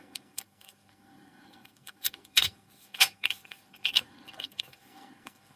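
Small padlock handled with its key: near silence, then from about two seconds in a scatter of light, sharp clicks and taps, about half a dozen, as the key and shackle are worked and the lock is set down on a workbench.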